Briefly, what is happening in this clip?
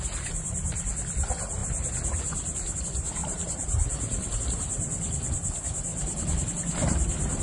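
Insects trilling steadily, a high-pitched, finely pulsing drone, over wind rumbling on the microphone.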